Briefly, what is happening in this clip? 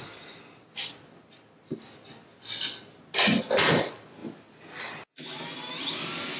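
Makita cordless drill boring pilot holes into the wooden bottom of a cabinet.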